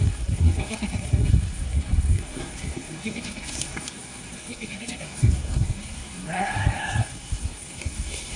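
A goat bleats once, a short wavering call about six seconds in, over low bumps and rustling.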